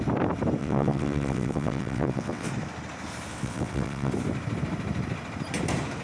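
Kamaz fire engine's diesel engine running as the truck pulls out, with a short hiss of air from its air brakes about halfway through.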